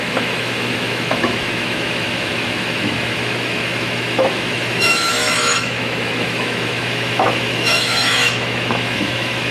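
Table saw blade cutting plywood in short incremental passes to nibble out a wide dado: two brief bursts of cutting noise about five and eight seconds in, over a steady hum. Light knocks and rubbing come from the plywood being slid and repositioned along the fence between passes.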